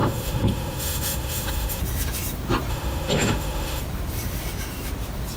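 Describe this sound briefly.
Handling sounds of a restored Stanley No. 5 cast-iron bench plane and a screwdriver on a workbench.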